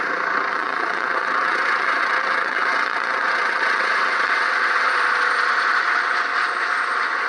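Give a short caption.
Rescue helicopter flying close by: a loud, steady turbine-and-rotor noise with a thin high whine that drops slightly in pitch.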